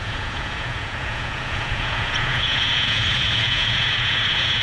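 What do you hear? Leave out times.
Wind noise from the airflow of a paraglider in flight, rushing over the camera microphone.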